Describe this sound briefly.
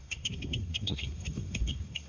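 European goldfinch singing: a rapid, continuous twittering of high chirps, over an irregular low rumble.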